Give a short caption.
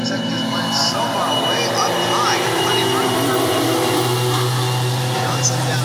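A pack of Legends race cars, with small Yamaha motorcycle engines, running together on the track.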